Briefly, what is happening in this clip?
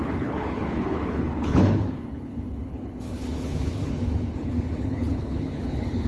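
London Underground S Stock train at a platform: a steady door-closing warning tone.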